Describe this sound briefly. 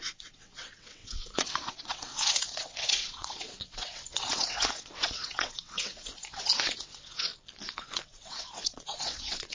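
Macarons being bitten and chewed close to the microphone by two people: crisp crunches of the shells and soft chewing, in irregular bursts.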